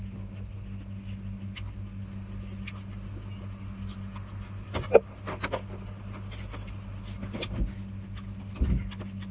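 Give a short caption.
A steady low hum, with scattered light clicks and knocks of a metal spoon against plastic bowls while eating.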